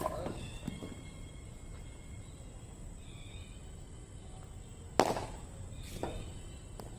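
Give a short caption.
Cricket ball impacts.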